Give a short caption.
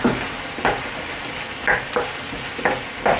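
Wooden spoon stirring chunks of beef and vegetables in a frying pan: about eight irregular knocks and scrapes against the pan over a steady sizzle.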